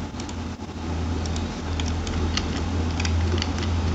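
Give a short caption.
Computer keyboard keys and mouse buttons clicking, a dozen or so scattered taps, over a steady low hum.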